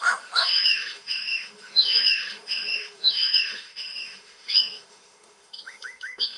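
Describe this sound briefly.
Recorded farmyard poultry, hens squawking and cackling, played back from a model layout's sound chip: a quick run of calls.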